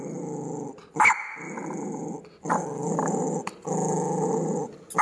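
A dog growling in about five long rumbles of roughly a second each, with a sharp bark about half a second in and another near the end.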